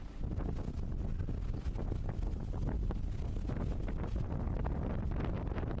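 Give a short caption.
Wind buffeting the microphone on a sailing yacht under way, over the rush of its wake along the hull.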